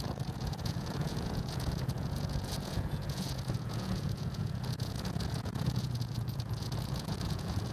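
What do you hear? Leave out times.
Motorcycle riding in city traffic: a steady engine hum under a continuous rush of wind and road noise, with surrounding scooters and cars.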